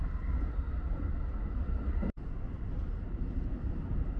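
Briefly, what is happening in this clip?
JR West Type 223 electric train running along the line, heard from inside the car.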